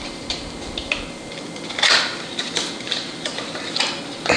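Small cardboard box being handled and opened: scattered light taps, rustles and scrapes of cardboard and paper, with a brief louder scrape about two seconds in and a soft knock near the end.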